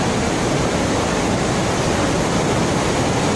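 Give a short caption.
Torrential rain pouring down, a steady dense hiss.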